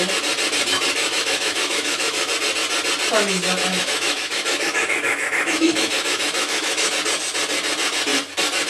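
Spirit box radio sweeping through stations: a steady, choppy rasp of static with short snatches of broadcast sound breaking through, the noise ghost hunters listen to for spirit voices. It drops out for a moment near the end.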